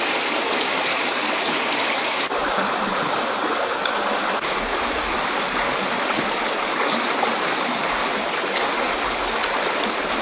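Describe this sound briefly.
Steady rush of flowing stream water, with a few short clicks heard over it.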